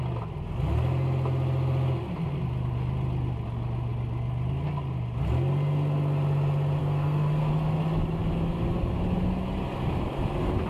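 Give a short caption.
Buick Regal T-Type's turbocharged 3.8-litre V6 running as the car drives.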